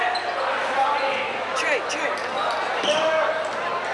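Basketball game in a gym: the ball bouncing on the hardwood court and sneakers squeaking, with spectators' chatter and shouts throughout.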